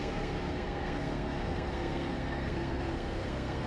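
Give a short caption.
Adventure motorcycle engine running steadily while riding, with wind noise on the microphone.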